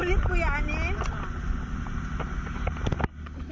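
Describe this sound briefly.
Speedboat engine running steadily, its low drone continuous under wind and water noise.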